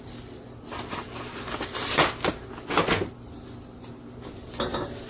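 Plastic wrap rustling and crinkling as hands fold it around a ball of pie dough on a wooden board, with a sharp knock a little over two seconds in and a few smaller clicks after.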